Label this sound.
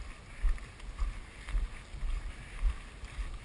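footsteps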